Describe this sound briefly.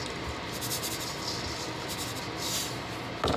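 Seasoning shaken from a plastic container onto chicken in a metal pan: repeated short, scratchy shakes.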